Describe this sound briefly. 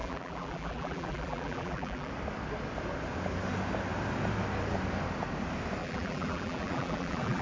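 Busy road traffic passing on a wet street: a steady wash of tyre hiss and engine noise from cars and vans.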